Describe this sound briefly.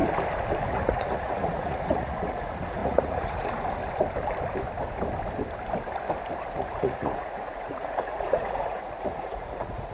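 Shallow river riffle rushing and babbling around a drifting kayak, dotted with many small ticks and taps. The rush fades gradually as the water calms.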